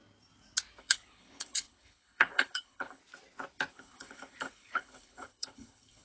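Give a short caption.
Steel spoon clinking and scraping against a glass bowl while stirring a dry spice powder, in irregular sharp taps.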